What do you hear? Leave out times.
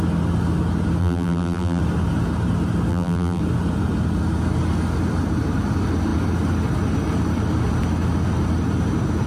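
Steady drone of a Dash 8-400's turboprop engines and propellers heard inside the cabin in flight, a loud, even low hum that doesn't change.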